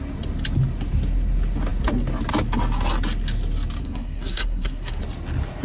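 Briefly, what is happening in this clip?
A car being driven, heard from inside the cabin: a steady low engine and road rumble with scattered light clicks and rattles.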